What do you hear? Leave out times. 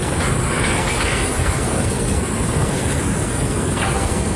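Freight train's open-top hopper cars rolling slowly past, with a steady noise of steel wheels on rail and scattered clicks as the wheels cross the rail joints.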